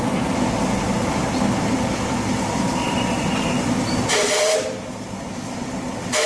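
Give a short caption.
C2 narrow-gauge steam locomotive standing with steam hissing steadily.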